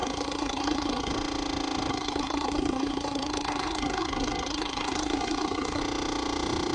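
Small two-stroke moped engine running at fairly steady revs under light throttle while riding, with a buzzy, even drone and wind rumbling on the microphone.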